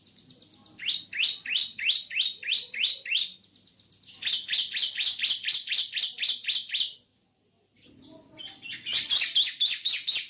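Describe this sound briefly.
Bar-winged prinia (ciblek) singing.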